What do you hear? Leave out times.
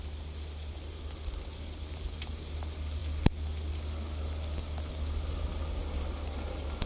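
Dry sleet (small round ice pellets) falling and ticking on snow-covered surfaces.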